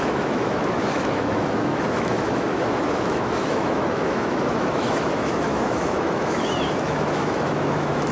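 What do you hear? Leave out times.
Steady rushing of fast, choppy river water below a low dam.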